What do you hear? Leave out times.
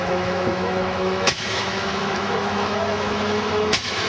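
Civil War–style muzzle-loading rifle-muskets fired one at a time in irregular succession, five sharp black-powder reports.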